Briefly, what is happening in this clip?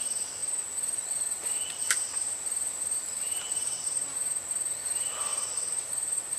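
Steady high-pitched insect drone from crickets or cicadas.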